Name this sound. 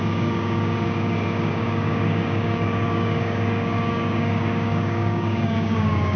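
excavator engine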